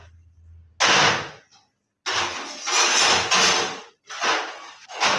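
Kitchenware being handled on a counter: a string of knocks and clatters of a bowl and dishes being picked up and set down, about six separate bumps. A low hum underneath stops about half a second in.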